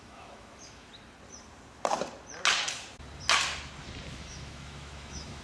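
Three sharp knocks within about a second and a half, with a short high chirp repeating about every half second and a low hum coming in after the knocks.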